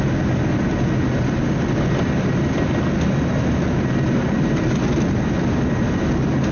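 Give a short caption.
Jet engines of a Boeing 737 heard from inside the cabin during the takeoff run: a loud, steady rumble with a low hum running underneath.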